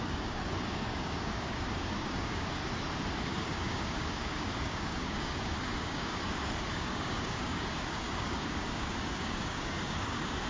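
Waterfall pouring over rocks into a pool: a steady, even rush of water.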